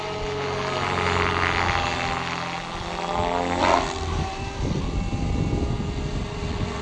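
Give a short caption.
Electric SAB Goblin 500 radio-controlled helicopter flying, its rotor and motor whine swelling and rising in pitch.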